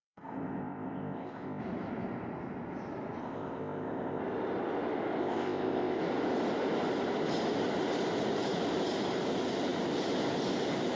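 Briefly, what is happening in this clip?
New York City subway train running through the station on the far track.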